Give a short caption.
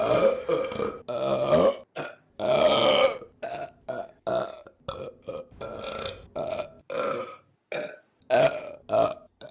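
A woman burping loudly over and over, many burps in quick succession with abrupt breaks between them, most short and a few long and drawn out.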